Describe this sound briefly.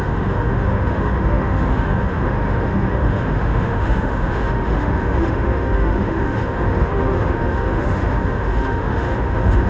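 Car driving on the road: a steady low rumble of road and engine noise.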